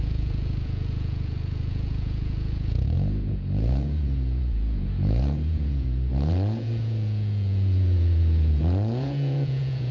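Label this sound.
car exhaust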